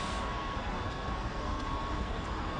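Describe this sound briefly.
Steady urban vehicle noise.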